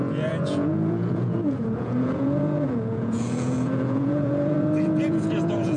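Nissan GT-R's twin-turbo V6 under hard acceleration, heard from inside the cabin. Its pitch climbs steadily, with two short drops around two and three seconds in as it changes up through the gears. A brief hiss comes about three and a half seconds in.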